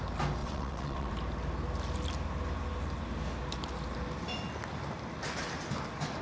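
A hand squelching and slapping through thick wheat-flour and jaggery batter in a brass bowl, with soft wet clicks. A steady low rumble runs under it and fades out about two-thirds of the way through.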